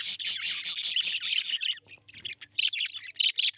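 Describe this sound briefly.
A flock of budgerigars chattering and warbling nonstop.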